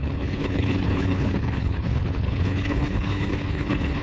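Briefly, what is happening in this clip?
Rans Coyote ultralight's engine and propeller running at low power during the approach and landing, heard from the cockpit with a steady rush.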